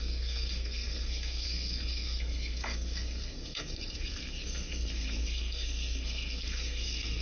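Metal clinks of tools and parts against a car's front wheel hub being worked on for a wheel-bearing replacement: a few light clinks and one sharp, loud clink about three and a half seconds in.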